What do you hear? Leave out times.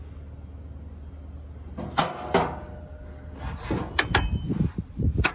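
Ratchet strap being thrown over a loaded scrap trailer and hooked on.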